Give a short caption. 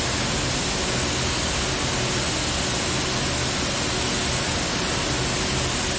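Paint spray gun hissing with compressed air as a candy coat is sprayed onto a body panel, over the continuous low rush of the spray booth's ventilation fans.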